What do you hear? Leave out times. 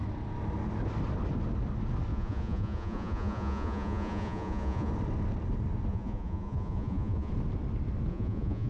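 Onboard a racing kart: its engine runs hard.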